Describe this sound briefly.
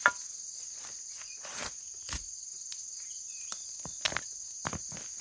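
Steady high-pitched insect chirring, with scattered sharp knocks and clicks.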